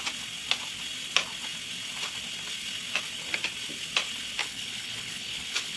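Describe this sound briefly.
Knife chopping green bell pepper on a cutting board: quick, irregular runs of sharp taps with short pauses between them, over a steady hiss.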